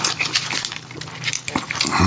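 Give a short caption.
A person slurping instant cup noodles (Shin Ramyun) and chewing, in repeated short, noisy slurps. A few short vocal noises come between the slurps.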